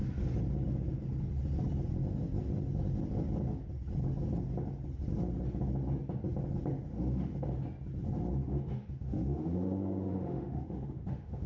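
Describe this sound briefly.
Ford Mustang Shelby GT350's 5.2-litre flat-plane-crank V8 running.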